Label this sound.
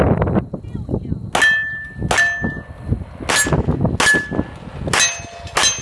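pistol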